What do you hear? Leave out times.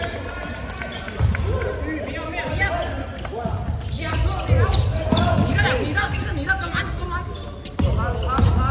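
Basketball game sounds in a large gym hall: a ball bouncing and players shouting on the court.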